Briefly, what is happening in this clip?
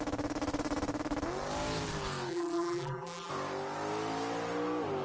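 Drag race car making a pass at full throttle.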